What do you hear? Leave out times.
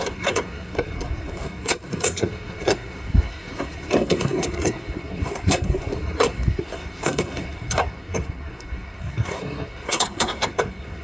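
A wrench clicking and clinking against metal as a 17 mm harness mounting bolt is tightened down.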